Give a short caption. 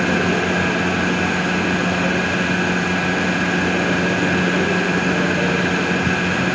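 A steady mechanical hum: a low drone with two higher whines over it, unchanging, with no knocks or taps.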